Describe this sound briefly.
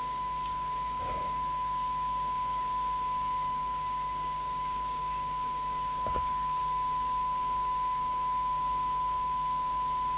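A steady 1 kHz test tone with a faint overtone an octave up, from the loudspeaker of a 1981 Major 3000 FM CB radio as it receives the signal generator's tone-modulated test signal during alignment.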